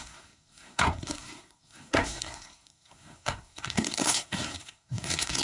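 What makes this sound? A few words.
slime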